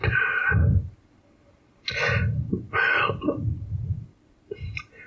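A person's quiet, breathy voice: four short, soft spurts of murmured sound or exhaling, much quieter than the talk around it.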